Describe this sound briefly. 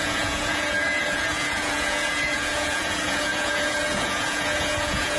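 CNC door lock-hole and hinge machine running: a steady rushing machine noise with a constant whine from its spindle motors as the router heads work a wooden door.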